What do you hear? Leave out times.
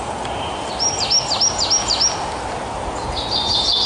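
A songbird singing.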